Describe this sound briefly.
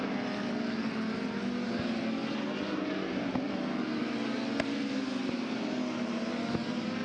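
Several superbike racing motorcycle engines at high revs as a pack passes through a corner, many engine notes overlapping, each pitch rising and falling.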